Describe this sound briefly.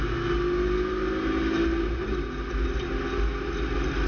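BMW E36 328is straight-six engine heard from inside the cabin at racing pace, its note falling and rising as the car brakes and accelerates through corners. Over it runs a constant heavy low rumble of road and wet-tyre noise.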